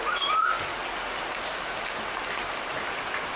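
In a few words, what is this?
kitten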